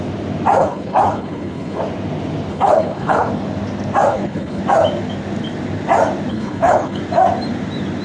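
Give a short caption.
Dog barking repeatedly in short runs of two to four barks.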